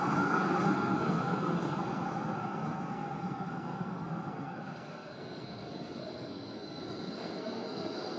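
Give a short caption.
Melbourne trams running along street track: steel wheels rolling, with steady high-pitched squeal from the wheels on the rails. The sound swells and fades as trams pass.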